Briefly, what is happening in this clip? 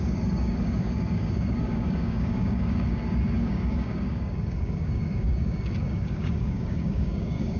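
Cabin noise of a British Airways Airbus A380 taxiing: a steady low rumble from its Rolls-Royce Trent 900 engines at low thrust and the rolling gear, with a faint high whine.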